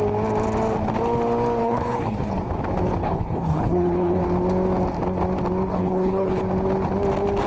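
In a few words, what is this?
car engine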